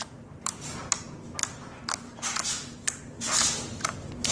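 Pink glossy slime being pressed and poked by hand, making a run of sharp wet clicks and pops, with two longer squelches in the second half.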